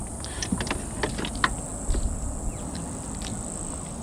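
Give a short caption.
Light clicks and taps of metal fish-lip grips and long-nosed pliers as a hook is worked out of a small bream's mouth.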